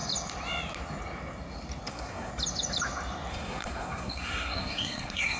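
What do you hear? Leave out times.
Small birds chirping and calling repeatedly, short high notes scattered through, over a quiet steady background.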